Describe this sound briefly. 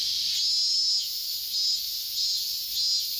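A loud, steady chorus of insects buzzing high-pitched.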